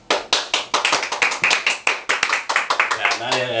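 A small group clapping by hand, the separate claps starting about a third of a second in and thinning out about three seconds in, when a man's voice comes in.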